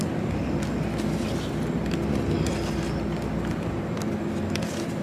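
Playing cards being dealt onto a wooden picnic table: scattered light card taps and flicks over a steady low mechanical hum.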